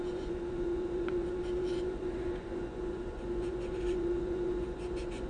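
Small abrasive stick rubbed against the thumb rest of a wooden Albert-system clarinet, sanding it down flush with the body. The sound is faint short scraping strokes in small groups every couple of seconds, over a steady low hum.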